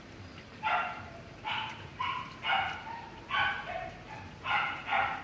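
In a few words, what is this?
dog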